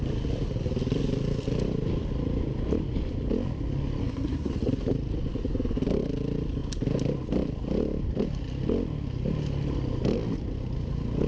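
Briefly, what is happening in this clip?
Four-stroke enduro motorcycle engine running while riding rough trail, revs rising and falling with the throttle. Frequent clatter and knocks from the bike going over rocks and roots.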